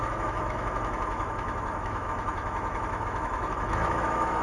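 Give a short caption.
Small gasoline engine of a ProSource UG2600 portable generator running after start-up, with its new field-exciter capacitor fitted.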